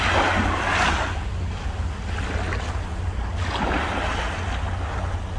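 Small sea waves washing up a sandy beach: two hissing washes about three and a half seconds apart, the first the louder, over a steady low rumble.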